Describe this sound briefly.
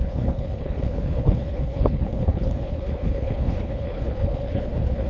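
Boosted electric longboard riding on asphalt: a steady wheel rumble under heavy wind buffeting on the microphone, with a faint motor whine that rises and falls with speed.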